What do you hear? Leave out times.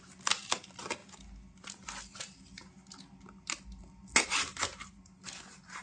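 A cardboard and brown-paper parcel being cut and torn open by hand: irregular ripping and crinkling of the wrapping, with scattered sharp snaps.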